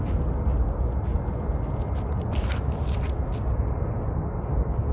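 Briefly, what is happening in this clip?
Steady wind rumble on the microphone from a 10 to 15 mph breeze, with a few light clicks.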